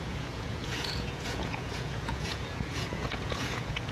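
Aerosol spray-paint can hissing faintly in short bursts, with a couple of light clicks about three seconds in.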